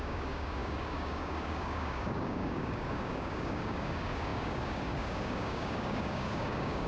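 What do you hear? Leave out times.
Car driving at highway speed.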